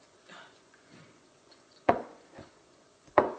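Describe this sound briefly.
Dishes knocking and clinking on a table.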